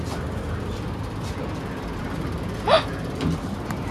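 Steady outdoor background noise with a low rumble, and one short, sharp rising chirp about three seconds in.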